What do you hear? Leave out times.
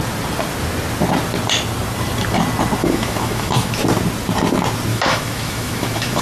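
Irregular small clicks, taps and rustles of hands handling wires and a plastic relay socket while working a crimped terminal into it.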